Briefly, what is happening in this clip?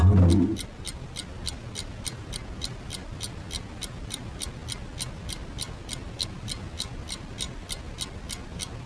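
A clock ticking in a quiet room.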